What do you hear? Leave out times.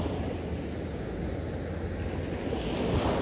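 Small sea waves breaking on a sandy beach and washing up the shore.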